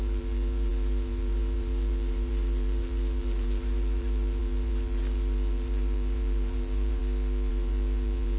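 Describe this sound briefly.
Steady electrical mains hum with a few steady low tones, from the recording's audio chain.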